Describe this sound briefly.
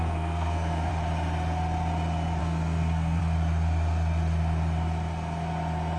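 Toro Reelmaster 3500-D mower's diesel engine running steadily, a low even hum with a fainter steady whine above it.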